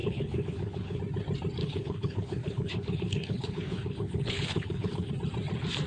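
A low, steady engine hum, as from a motor running some way off, with a few faint clicks about two-thirds of the way through.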